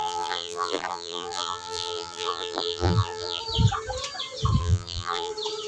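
Chickens clucking, with quick high chirps repeating several times a second throughout and a few low thumps.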